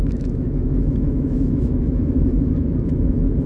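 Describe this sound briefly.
Car driving, heard from inside the cabin: a steady low rumble of engine and road noise.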